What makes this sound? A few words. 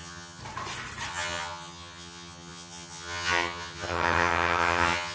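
water spray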